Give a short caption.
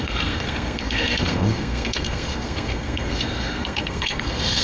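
Irregular small metallic clicks and taps of a hand wrench and bracket parts being handled against a motorcycle engine's finned cylinder head.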